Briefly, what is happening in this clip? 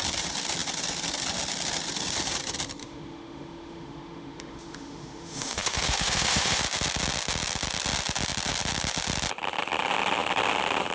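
Tree Fort fountain firework burning.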